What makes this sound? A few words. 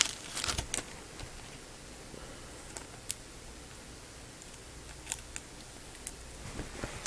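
plastic wrapper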